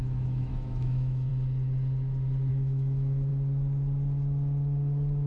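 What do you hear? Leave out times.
Supercharged BMW M3's V8 heard from inside the cabin.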